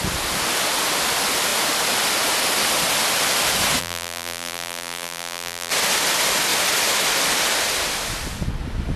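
A river in full flood rushing over a small waterfall and rapids: a steady roar of whitewater. Near the end the water sound drops away suddenly and gusty wind buffeting on the microphone takes over; a little of the same buffeting is also heard at the start.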